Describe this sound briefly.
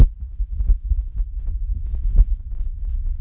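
Band gear idling in a small room before playing.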